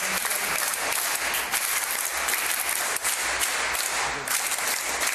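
An audience clapping steadily in applause.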